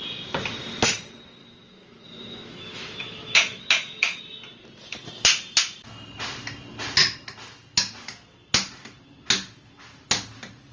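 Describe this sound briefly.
Hammer blows on a gas-charged mono shock absorber clamped in a bench vise, metal on metal with a short ringing after some strikes.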